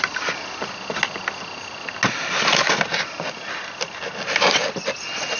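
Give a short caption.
Knife blade cutting and scraping into the plastic wall of a coffee canister, a run of irregular scratches and clicks as a round hole is dug out by hand.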